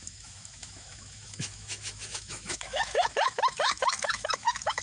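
An animal calling in a rapid run of about a dozen short rising chirps, roughly six a second, starting about three seconds in and lasting some two seconds.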